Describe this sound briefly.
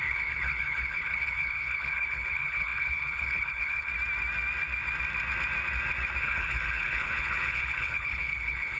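Yamaha Nytro snowmobile's four-stroke three-cylinder engine running hard at trail speed.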